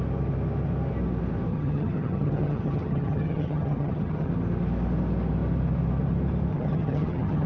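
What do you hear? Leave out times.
Cabin sound of a BMC Procity city bus under way, its Cummins ISB turbo diesel and automatic gearbox running with a steady low drone.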